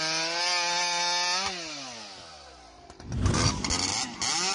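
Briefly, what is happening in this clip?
Ported two-stroke chainsaw with an expansion pipe running at full throttle through a large log.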